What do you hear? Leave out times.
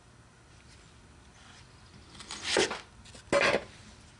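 Large chef's knife cutting a white onion on a wooden cutting board: a few single cuts.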